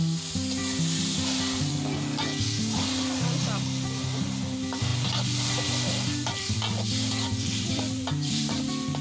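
Squid and vegetables sizzling in a steel wok over a wood fire as tamarind liquid is poured in, with a metal spatula stirring and knocking against the pan now and then.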